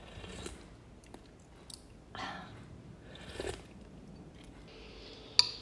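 Slurping hot soup broth off a metal spoon, three sips, then one sharp clink of the spoon against the ceramic bowl near the end.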